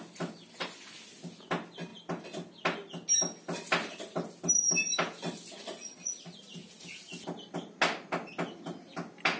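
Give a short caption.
A small brown bird pecking at a crumb of food held on a fingertip.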